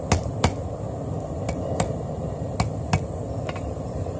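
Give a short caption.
Hand hammer striking a red-hot layered steel billet on the anvil, forge-welding the layers of a 40-layer damascus billet together.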